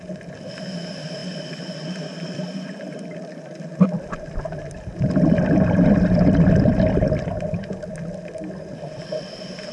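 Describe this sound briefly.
Scuba diver breathing through a regulator underwater: a hissing inhalation.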